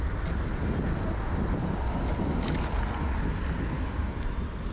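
Wind buffeting a GoPro action camera's microphone on a moving bicycle: a steady low rumble under an even rush of air and road noise, with a few small clicks or rattles, the loudest a little under three seconds in.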